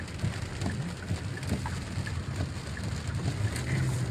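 Inside a car driving in the rain: a steady low road and engine rumble, with rain pattering on the car.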